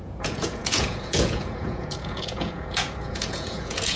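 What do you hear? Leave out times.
Progressive reloading press decapping brass cases with an FW Arms decapping die: a run of mechanical clicks and clacks as the press cycles and spent primers are pushed out, with a few louder sharp snaps spread through it over a low steady hum.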